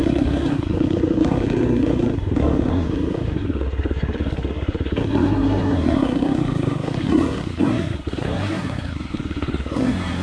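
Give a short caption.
Dirt bike engine revving up and down continuously as it is ridden along a rough singletrack trail, with clattering and knocks from the bike over roots and ruts.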